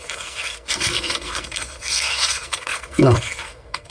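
Tailcap being screwed onto an anodized aluminium flashlight body: a soft, scratchy rasp of metal threads turning, with a few small clicks.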